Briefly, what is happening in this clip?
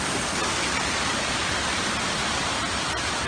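Steady rush of a waterfall, water pouring and cascading over rock ledges.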